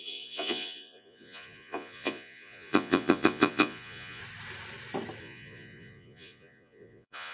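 Wooden spatula stirring chicken and vegetables in a pressure cooker pot, scraping and knocking against the metal, with a quick run of about seven sharp knocks a little over two and a half seconds in. Near the end a steady hiss starts suddenly.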